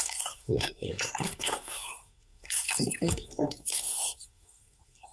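Close, wet clicking and crunchy scraping in two bursts as a wooden fork digs into soft cooked pumpkin stuffed with cheese.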